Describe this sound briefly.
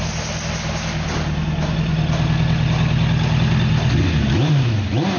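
Suzuki Bandit 1200's air/oil-cooled inline-four engine idling.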